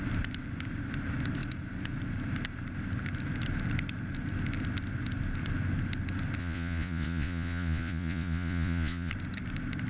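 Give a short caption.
Motorcycle engine running at a steady cruising speed, heard from an onboard camera with wind rushing over the microphone.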